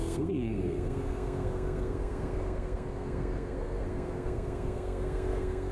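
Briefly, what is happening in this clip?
Suzuki Gladius 400's V-twin engine running at a steady cruise, heard from on board the motorcycle with wind rush on the microphone.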